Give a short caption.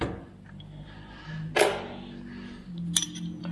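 Wrenches clinking against a hanger bolt and steel mounting bracket while a nut is loosened.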